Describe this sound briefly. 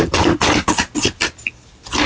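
A deck of tarot cards being shuffled by hand.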